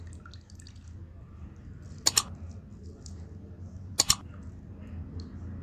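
Two sharp double clicks, each two quick snaps close together, about two seconds apart, over faint room noise with a few light ticks.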